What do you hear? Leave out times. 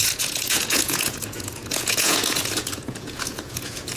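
Foil wrappers of Topps Star Wars trading-card packs crinkling and tearing as they are ripped open by hand, in irregular crackly bursts, one pack after another.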